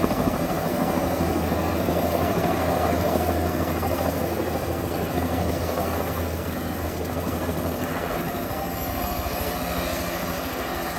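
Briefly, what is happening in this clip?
Helicopter running on the ground with its rotor turning: a steady low rotor beat under the engine noise.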